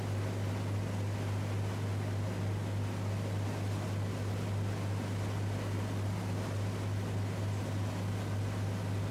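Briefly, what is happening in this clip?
Tour boat's engine running steadily, a loud, even low drone heard on board as the boat moves along the shore.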